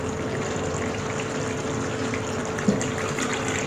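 Water poured in a steady stream into thick masala gravy in a frying pan.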